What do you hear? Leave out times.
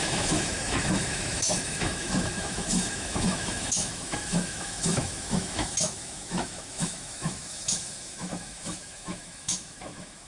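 GWR Manor Class steam locomotive No. 7820 Dinmore Manor rolling slowly past with a steady steam hiss and a run of sharp clicks from its wheels on the rails.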